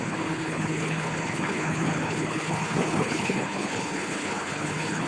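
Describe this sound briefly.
Komatsu PC300LC hydraulic excavator's diesel engine running steadily, its note shifting back and forth between two pitches.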